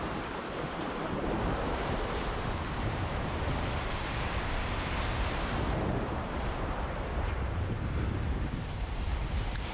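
Sea waves breaking and washing over shoreline rocks in a steady, continuous rush, with wind buffeting the microphone.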